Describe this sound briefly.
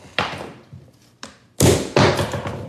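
Hammer driving the nails of wooden carpet tack strip into the subfloor along a wall. Runs of several sharp strikes come one after another, with short pauses between the runs.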